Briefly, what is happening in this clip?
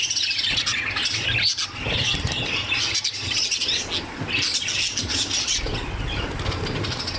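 A breeding-room flock of many budgerigars chattering and squawking continuously. This is the sound of budgies in breeding condition, used to spur caged pairs to court and mate.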